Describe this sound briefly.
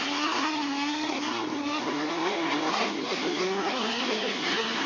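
Lifted mud-bog truck's engine revving hard as it drives through a mud pit, its pitch rising and falling again and again as the throttle works.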